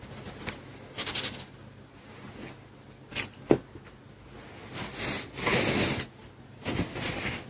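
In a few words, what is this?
cat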